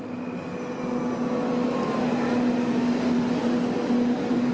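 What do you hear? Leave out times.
Matterhorn Gotthard Bahn HGe 4/4 II electric rack locomotive No. 106 arriving and running slowly past close alongside with its train. It grows steadily louder, a steady electric hum over the running noise of the wheels.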